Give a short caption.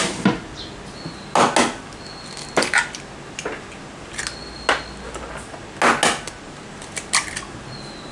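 Two eggs cracked one after the other against the rim of a ceramic bowl.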